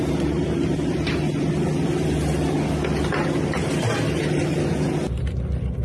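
Steady low machine hum with several light knocks and clatters, the sharpest about four seconds in. Near the end the hiss drops away, leaving a low pulsing hum.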